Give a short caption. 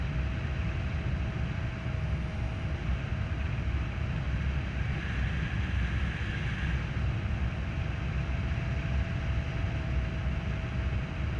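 Wind rushing over the camera microphone in paraglider flight: a steady, even rumbling noise, with a faint steady tone running underneath.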